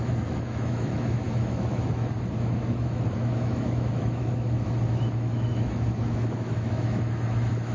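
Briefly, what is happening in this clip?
Steady low drone of a vehicle cruising on a highway, a constant engine hum mixed with tyre and road noise.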